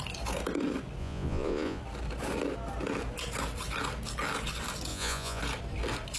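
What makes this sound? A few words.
ice chewing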